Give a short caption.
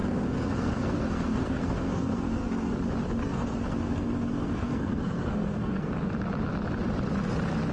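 Briggs & Stratton LO206 single-cylinder four-stroke kart engine running hard at race pace, heard from on board the kart. Its note rises and falls gently with the revs through the corners.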